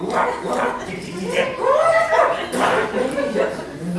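A person's wordless, dog-like whimpering and yipping vocal sounds, the pitch sliding up and down, with a longer wavering whine around the middle.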